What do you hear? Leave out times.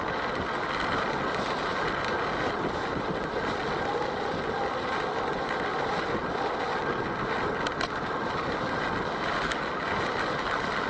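Steady wind rushing over the microphone of a camera on a moving road bicycle, mixed with road noise.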